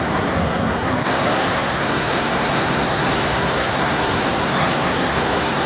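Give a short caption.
Mountain brook cascades and a waterfall rushing over rock.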